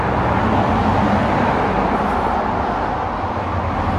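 Steady road-traffic noise, an even rush of tyres and engines.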